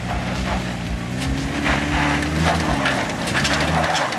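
Single-cab 4WD ute engine working hard under load as it climbs a steep, rough track, its pitch rising through the middle and dropping away about four seconds in. Tyres crunch and crackle over rock and gravel throughout.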